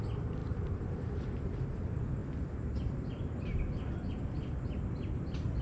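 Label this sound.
bird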